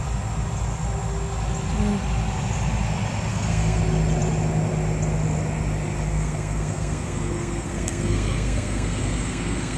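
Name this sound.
crickets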